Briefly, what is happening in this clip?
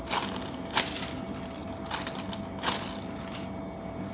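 Thin sheet of gold nail transfer foil crinkling faintly as fingers press it onto a nail tip and peel it away: a scatter of small crackles.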